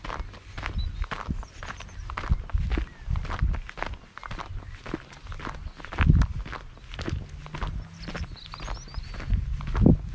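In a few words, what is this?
footsteps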